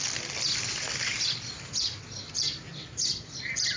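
Small birds chirping: short, high, falling notes repeated about twice a second. A hissing rush of noise fills the first second and a half before the chirps take over.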